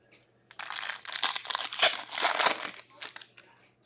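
Foil wrapper of a hockey card pack being ripped open and crinkled by hand: a dense crackling that starts about a second in and dies away after about two seconds, with a few faint crinkles after.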